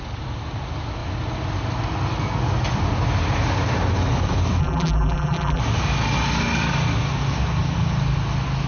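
A low rumbling background noise that swells to its loudest about halfway through and then eases off, with a few faint clicks about two seconds in.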